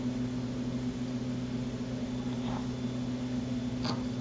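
A steady low electrical hum, with a faint click about four seconds in, while a motor wire is held in tweezers and soldered onto an ESC pad.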